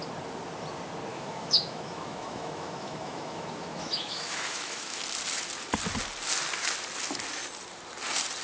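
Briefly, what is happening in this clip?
Gloved hands rubbing dried celery umbels to free the seeds.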